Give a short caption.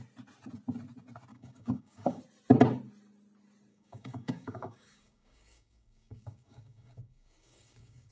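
Wooden jig blocks knocked and slid about on a wooden bench.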